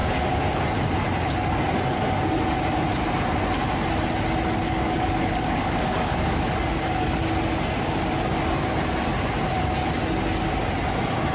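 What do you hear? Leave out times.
Double roller coating machine for water-based paint running: a steady mechanical hum and rumble from its rollers and panel conveyor belts, with faint regular ticking.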